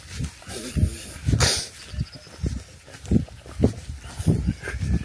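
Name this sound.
footsteps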